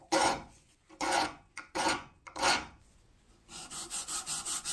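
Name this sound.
file and sandpaper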